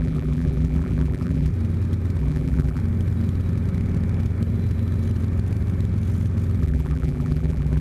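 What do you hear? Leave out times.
Robinson R22 helicopter's piston engine and rotor droning steadily in flight, heard from inside the cockpit.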